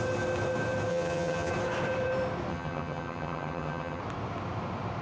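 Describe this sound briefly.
Hong Kong MTR M-Train heard from inside the passenger car: a steady rumble of the running train.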